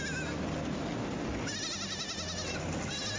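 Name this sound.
animal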